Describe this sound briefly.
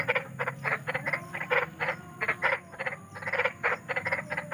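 A frog chorus: many frogs croaking in fast, overlapping rattling pulses.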